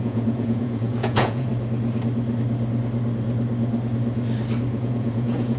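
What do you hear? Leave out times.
Electric meat tenderizer running, its motor humming steadily while slices of pork are fed through its spiked rollers, with a few short clicks and rustles of handling.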